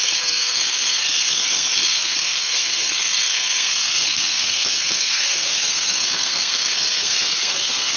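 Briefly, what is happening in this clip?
Handheld electric angle grinder running steadily with its abrasive disc pressed against an old steel knife blade, grinding the metal and throwing sparks: a continuous high hiss with a faint steady motor whine underneath.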